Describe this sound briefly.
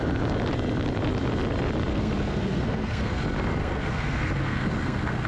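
1982 Yamaha XS400 Maxim's air-cooled parallel-twin engine running steadily under way, mixed with heavy wind rush on the microphone.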